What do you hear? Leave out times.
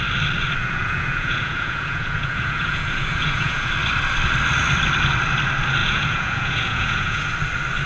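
Steady rush of wind and road noise on the microphone of a camera riding along a road, with no clear engine note.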